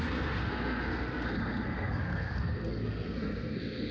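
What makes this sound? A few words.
vehicle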